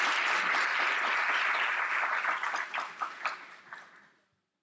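Audience applauding. The dense clapping thins to a few scattered claps and dies out about four seconds in.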